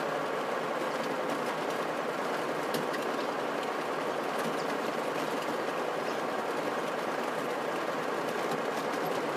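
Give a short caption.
Locomotive running, heard from inside its cab: a steady engine drone with clatter.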